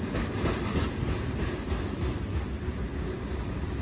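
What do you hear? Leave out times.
Freight cars of a long stone train rolling past close by: a steady rumble and clatter of steel wheels on the rails, with faint repeated clicking.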